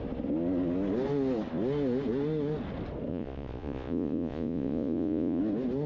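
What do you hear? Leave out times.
Enduro motorcycle engine under hard riding, its pitch rising and falling over and over as the throttle opens and closes on a rough dirt trail, heard close up from the rider's helmet camera.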